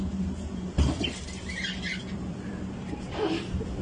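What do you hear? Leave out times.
Log flume lift hill conveyor carrying the boat up the incline: a steady mechanical hum with a fast, even rattle of the belt and rollers.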